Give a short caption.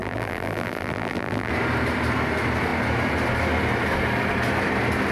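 Lionel O-gauge model train, a diesel locomotive pulling tank cars, running on three-rail track.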